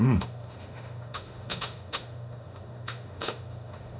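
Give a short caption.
A man chewing a mouthful of greens and cornbread, with frequent sharp wet mouth clicks and smacks. Four short hummed sounds fall between the bites, over a low steady hum in the room.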